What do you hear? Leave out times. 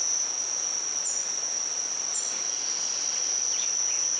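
A steady, high-pitched insect chorus that never lets up, with a few faint short bird chips over it and about five brief rattling bursts spread through.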